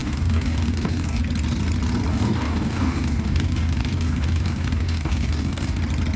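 Motorcycle engine running steadily with a low, even rumble.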